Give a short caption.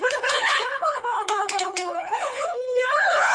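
A double yellow-headed amazon parrot and its owner vocalizing together.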